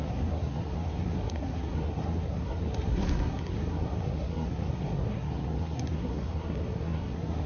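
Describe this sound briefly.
Semi truck's diesel engine and road noise heard from inside the cab while cruising.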